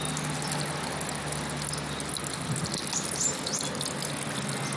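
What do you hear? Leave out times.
Water trickling and dripping steadily, with many small light ticks and splashes throughout.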